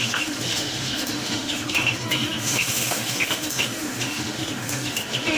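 Chopped garlic sizzling and crackling in hot oil in a wok as it is sautéed.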